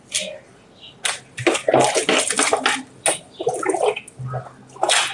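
Water in a plastic bottle swirled into a vortex and poured straight down the throat: an irregular run of short gurgling glugs and gulps, louder near the end.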